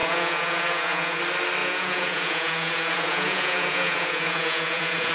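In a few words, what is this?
drone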